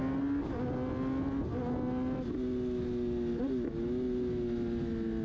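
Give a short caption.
Motorcycle engine under way with a low wind rumble.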